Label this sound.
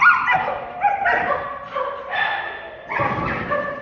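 dog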